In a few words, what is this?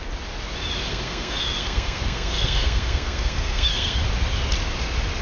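bird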